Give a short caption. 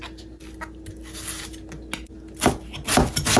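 Kitchen knife chopping on a plastic cutting board.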